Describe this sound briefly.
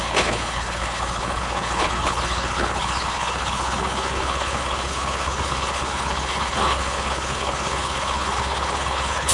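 Tractor engine running steadily at idle.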